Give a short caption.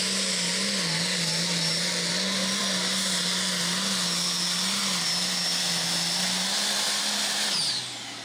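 Turbocharged diesel pulling tractor run at full throttle down the track.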